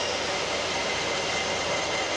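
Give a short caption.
Marble blank being turned on a motor-driven lathe, a hand-held steel bar scraping against the spinning stone. It makes a steady grinding noise with high ringing tones that shift pitch a few times.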